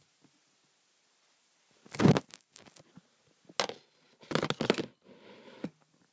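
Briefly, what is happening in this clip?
Handling noise as a camera is picked up, carried and set down: scrapes and bumps rubbing against the microphone.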